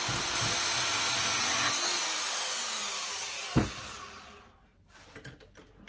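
Vevor portable metal-cutting bandsaw running at speed 3, finishing a cut through 3 mm mild steel angle. About one and a half seconds in it is switched off and the motor winds down with falling pitch. A single knock as the saw is set down on the bench, then a few light clicks.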